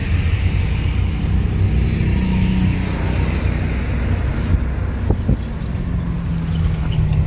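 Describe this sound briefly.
Car driving along the road, heard from inside the cabin: a steady low rumble of engine and tyre noise.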